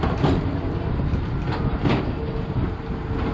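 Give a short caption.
Open-air tram trailer cars rolling over pavement.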